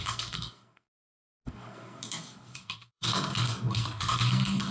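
Typing on a computer keyboard: a short run of keystrokes, a pause of about a second, a few fainter taps, then a longer, steadier run of typing from about three seconds in.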